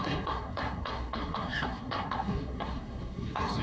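Chalk writing on a chalkboard: a quick run of sharp taps and short scratches as the letters are drawn, about four a second, with a brief pause about three seconds in.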